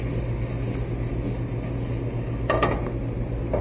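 Wild mushrooms and Italian sausage sizzling in a sauté pan on a gas range, over a steady low hum. A short clatter of metal on metal comes about three seconds in as a spoon stirs the pot.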